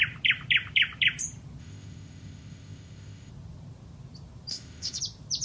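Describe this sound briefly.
A songbird singing.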